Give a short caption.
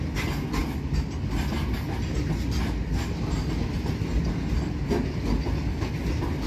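Goods train rolling past at steady speed: a continuous rumble of wagons with a constant run of clicks from the wheels passing over rail joints.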